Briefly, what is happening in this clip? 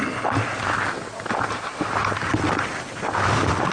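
Footsteps of a person walking over thin snow on the ground, beside a leashed dog: a steady run of short, irregular steps.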